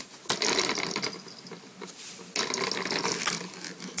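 A marble rattling and rolling inside a plastic sand-wheel toy, in two bouts of clatter about a second long each, with a sharp click at the start and a louder clack near the end.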